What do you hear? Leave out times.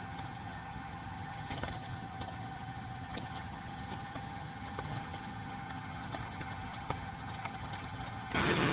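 Diesel engine of a Tadano CREVO 250 rough-terrain crane. It idles.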